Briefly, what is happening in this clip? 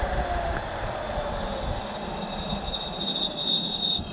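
Wind rushing over the microphone and the whine of a NAMI Klima Max electric scooter's motors, falling in pitch and fading as the scooter slows down.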